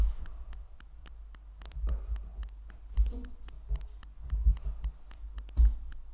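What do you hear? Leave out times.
Lego bricks being handled and pressed together: scattered small clicks mixed with dull low thumps.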